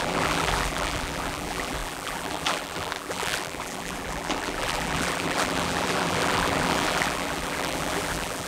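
Water rushing and splashing along the hull of a sailboat under sail through a choppy sea, a steady wash with scattered small splashes.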